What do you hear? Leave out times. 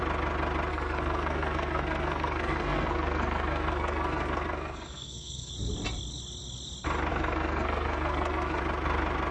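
Small electric motor and gears of a homemade toy tractor running at a steady speed.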